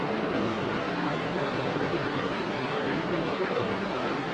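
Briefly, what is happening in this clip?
Small sea waves breaking and washing in over a wide, flat sandy beach.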